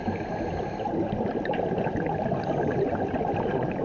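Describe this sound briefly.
A diver breathing through a Cressi scuba regulator underwater, heard muffled as a steady crackling hiss.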